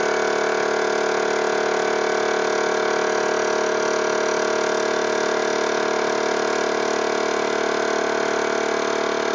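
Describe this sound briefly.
Vertical milling machine running, its dovetail cutter taking a 60-degree undercut along a cast iron lathe gib: a steady mechanical hum with a few constant tones.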